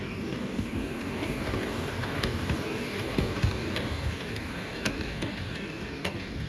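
Model train, a diesel locomotive pulling freight cars, rolling past on the track: a faint rumble that swells as it passes, with a few sharp clicks from the wheels on the rails.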